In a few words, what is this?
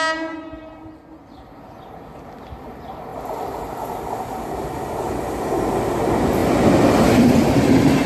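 passenger train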